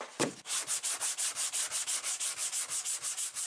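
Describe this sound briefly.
Hand sanding block with 150-grit paper rubbed back and forth over cured polyester glaze on a car body panel, knocking down the filled dings.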